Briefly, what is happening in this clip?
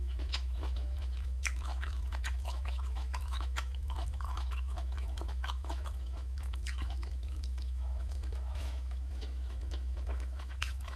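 Close-miked eating: chewing with many sharp crunches of crisp fried food, spread irregularly throughout.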